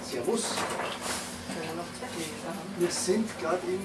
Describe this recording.
Eisenbahnmuseum Strasshof : Buffet in historical railway wagon